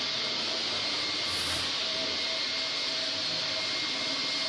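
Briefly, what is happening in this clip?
LINAX concrete floor grinder running steadily, its rotating grinding head working across a bare concrete floor while its hose-connected dust extractor draws off the dust. A loud, even rushing noise with a thin steady whistle over it.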